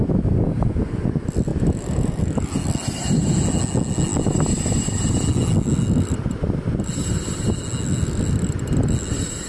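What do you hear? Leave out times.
Spinning reel being worked during a surf-fishing fight, its mechanism giving a thin high whine that comes and goes, over heavy wind rumble on the microphone and breaking surf.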